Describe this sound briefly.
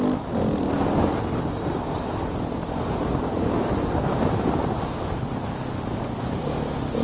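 Onboard sound of a vehicle engine running as it drives a gravel track, its revs rising and falling several times, over a steady rumble of tyres on loose gravel.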